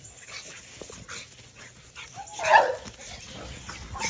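Dog barking: one loud bark just under two and a half seconds in, then a run of barks and yelps near the end.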